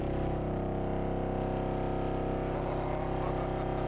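15-inch subwoofer in a sealed, unported welded steel box playing a steady low test tone from a frequency generator, a loud buzzing drone with many overtones.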